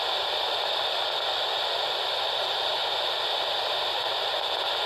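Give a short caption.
Bat detector giving a steady hiss.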